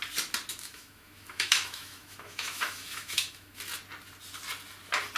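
Magazine pages being turned and handled: paper rustling in several short swishes, the loudest about one and a half seconds in.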